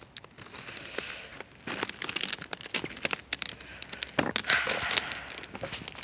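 Irregular rustling, crackling and crunching close to the microphone: handling noise of a hand-held phone being moved about while walking along a gravel railway track.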